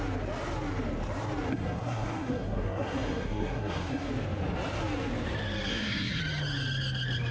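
Car doing a burnout: the engine revs rise and fall over and over, less than a second apart, with the tyres spinning. From about five and a half seconds in, a steady tyre squeal joins and the engine note slowly drops.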